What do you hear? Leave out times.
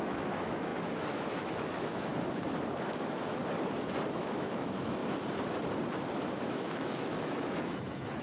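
Wind rushing over the microphone and a snowboard scraping over packed snow during a run down the slope.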